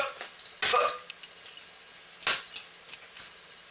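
A person coughing from chili-spiced dark chocolate catching in the back of the throat: a hard double cough right at the start, another about half a second in, and a shorter one near the middle.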